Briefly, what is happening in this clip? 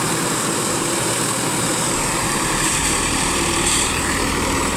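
Sonalika DI 745 tractor's diesel engine running steadily under load as it drives a rotavator through wet paddy mud.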